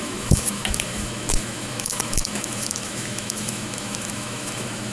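Kitchen handling clatter: a few sharp clicks and knocks of objects being picked up or set down, the loudest about a second and a half and two and a half seconds in. They stop after about three seconds, leaving only a faint steady hum.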